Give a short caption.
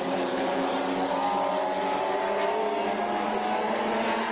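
Several Pro Stock race car engines running hard at racing speed. Their overlapping engine notes rise and fall in pitch as the cars accelerate and ease off.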